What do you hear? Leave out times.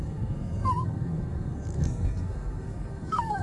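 Small dog whining over and over in short, high, wavering whines inside a moving car, with the steady low rumble of road noise underneath.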